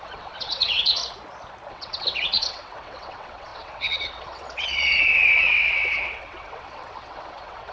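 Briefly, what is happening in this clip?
A chorus of animal calls: many short calls in quick succession.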